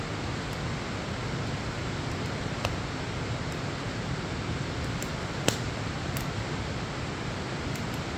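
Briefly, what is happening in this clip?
Wood fire burning in a metal fire pit: a steady low rush with a few sharp pops and cracks from the burning logs.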